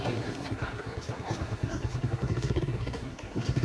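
Street traffic noise, with a motor vehicle engine running nearby in a steady low pulse.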